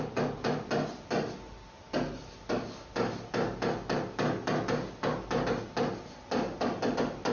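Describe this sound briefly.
A pen tapping and knocking against a screen while writing letters.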